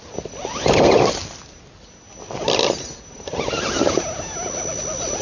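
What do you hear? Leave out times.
Radio-controlled Axial Wraith rock crawler's brushless electric motor and geared drivetrain whirring in stop-start bursts as it is throttled up a rocky dirt trail, with its tyres scrabbling over rock and leaves.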